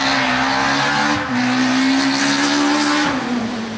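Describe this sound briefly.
BMW E30 M3 rally car's four-cylinder engine driven hard at high revs.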